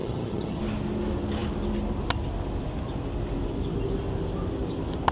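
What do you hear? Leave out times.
Steady outdoor hum and hiss.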